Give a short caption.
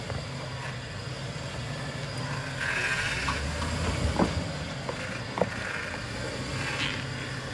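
Lifted Chevrolet Suburban crawling slowly over rocks on a low, steady engine note.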